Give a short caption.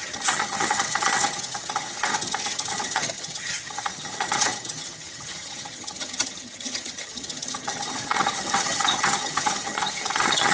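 Djungarian hamsters scrabbling in wood-shavings bedding and climbing in a plastic running wheel: irregular scratchy rustling with many light clicks, coming and going in bursts.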